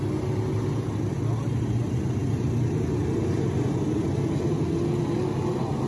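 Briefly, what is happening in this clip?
A pack of dirt-track modified race cars racing on a dirt oval: a loud, steady din of many engines running together.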